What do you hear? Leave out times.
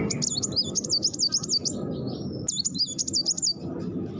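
Male sunbird singing rapid, very high rolling trills.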